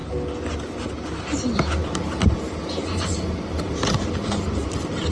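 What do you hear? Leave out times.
Cardboard takeout box and its perforated parchment liner being handled: paper rustling with a few sharp clicks and knocks.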